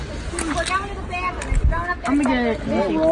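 Several people talking at a distance, not close to the microphone, with a few faint clicks and a dull low thump about halfway through.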